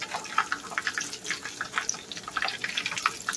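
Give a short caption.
Chicken wings deep-frying in peanut oil in a skillet: a steady sizzle full of quick, irregular crackles and pops from the bubbling oil.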